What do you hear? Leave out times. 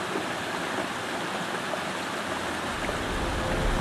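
Mountain stream rushing and splashing over rocks, a steady water noise.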